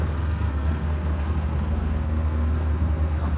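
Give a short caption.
Heavy diesel engine of earthmoving machinery running steadily under load, its revs slowly rising and falling, with a couple of sharp knocks.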